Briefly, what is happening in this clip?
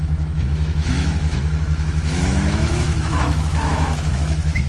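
Car engine running steadily.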